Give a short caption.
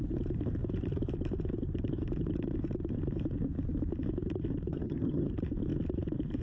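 Yamaha XMAX 300 scooter's single-cylinder engine running under way, heard together with road and wind noise as a steady low rumble.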